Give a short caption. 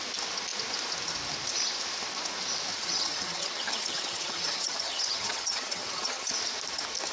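A two-year-old reining horse's hooves striking the sand of an arena.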